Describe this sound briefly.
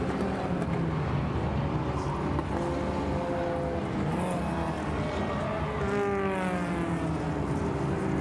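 Several small compact-car dirt-track racers running together, their engines overlapping at different pitches that rise and fall as they accelerate and lift through the turns.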